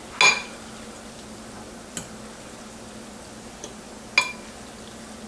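A few sharp clinks against a ceramic plate as ramen noodles are stirred: two loud ones at the start, under a second apart, then a couple of faint ticks and one more ringing clink near four and a half seconds in.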